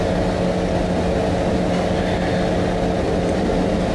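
Steady low hum with a faint hiss: background room noise, with no distinct handling sounds.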